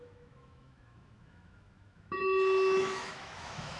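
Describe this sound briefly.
A couple of short beeps.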